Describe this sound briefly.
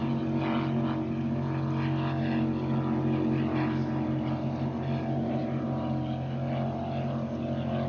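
A motorboat engine running steadily.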